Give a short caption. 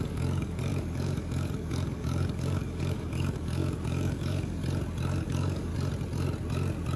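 Allis-Chalmers WD-45 tractor's carbureted engine running under light load.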